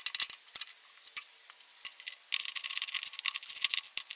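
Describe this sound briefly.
Socket ratchet clicking in irregular runs as bolts are run down to fasten an aluminum floor panel to the buggy's steel tube frame.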